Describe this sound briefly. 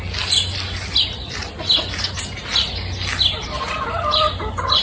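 Backyard hens clucking softly.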